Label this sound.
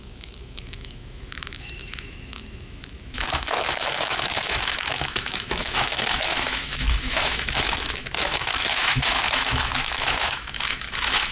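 parchment paper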